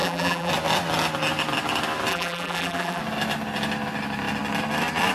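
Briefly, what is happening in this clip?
Race snowmobile engine running close by at a low idle, with a few small blips of the throttle that briefly waver its pitch.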